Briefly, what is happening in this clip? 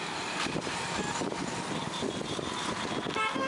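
Road traffic passing steadily, with several vehicle horns tooting at intervals.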